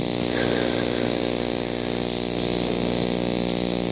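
Steady low electrical hum with a faint hiss, unchanging throughout, the kind of mains buzz carried by a sound system or recording chain.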